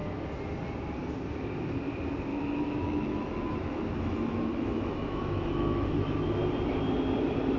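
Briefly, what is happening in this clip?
Berlin U-Bahn H-type electric train running in the tunnel: wheel and track noise under a traction-motor whine whose tones climb slowly in pitch as the train picks up speed out of the station.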